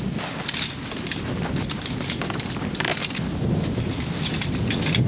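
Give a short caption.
Strong wind buffeting the microphone with a continuous low rumble.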